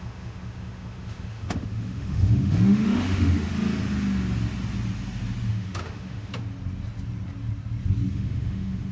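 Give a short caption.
Ford F-150 SVT Raptor's 6.2-litre V8 idling.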